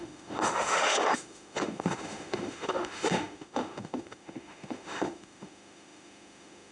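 Handling noise from the recording device: rustling with several sharp clicks and knocks. The busiest rustle is about half a second in, and a single loud click falls about halfway through.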